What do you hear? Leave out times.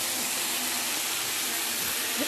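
Chicken pieces and carrot strips sizzling steadily in a hot pan while being stir-fried with a wooden spatula, with a few knocks of the spatula against the pan.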